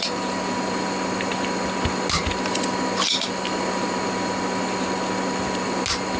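Spring-loaded desoldering pump (solder sucker) sucking solder from circuit-board joints: two sharp snaps as it fires, about four seconds apart, alternating with clicks of its plunger being pushed back down to re-cock. A steady low hum runs underneath.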